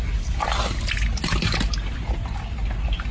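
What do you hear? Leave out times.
A hand rummaging in shallow muddy water among broken bricks and tile shards, with splashing and sloshing and a few sharp knocks and clacks of the debris.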